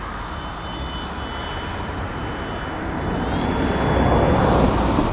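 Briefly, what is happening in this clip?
Radio-controlled trainer model airplane in flight, its motor and propeller whining steadily with a few small steps in pitch as the throttle changes.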